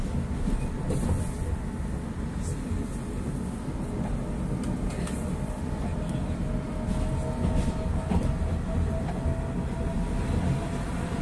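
Running noise heard inside a Rusich metro car: a steady low rumble with scattered wheel clicks, and from about halfway a faint whine that slowly rises in pitch. Near the end another metro train passes on the adjacent track and the noise swells a little.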